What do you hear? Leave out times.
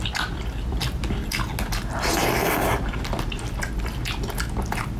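Close-miked eating sounds: wet chewing and many small mouth clicks from someone eating a saucy stir-fried dish with chopsticks.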